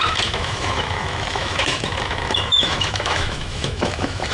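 Xyron Creative Station sticker maker being worked by hand as a cardstock piece is fed through its rollers: soft rustling of paper and adhesive film with a few sharp clicks, and a short high squeak about two and a half seconds in.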